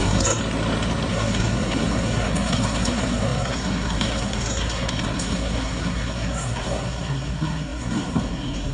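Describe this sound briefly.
Heavy diesel engine of earthmoving machinery running steadily.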